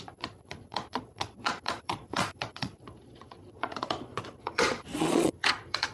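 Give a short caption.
Clear plastic produce storage containers handled on a granite countertop: many sharp clicks and taps of the bin, vented tray and lid, with a few short rustling stretches as broccoli florets go into the container.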